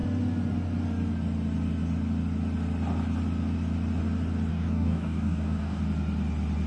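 SDLG motor grader's diesel engine running steadily with a low, even drone as the machine drives toward the microphone.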